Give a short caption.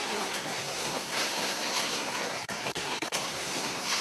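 Syringe production-line machinery running: a steady mechanical clatter with many small clicks, and brief hisses that come and go.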